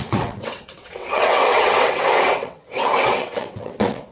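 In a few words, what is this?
vacuum cord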